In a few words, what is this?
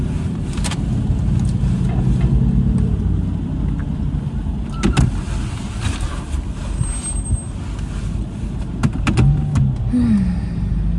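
car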